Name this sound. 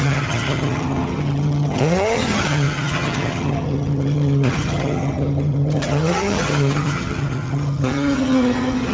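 snowmobile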